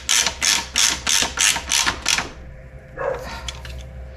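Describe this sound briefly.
Hand ratchet clicking as screws are tightened down.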